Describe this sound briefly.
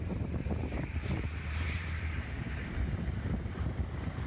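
Steady loud rush of wind and heavy rain buffeting the microphone from a moving vehicle.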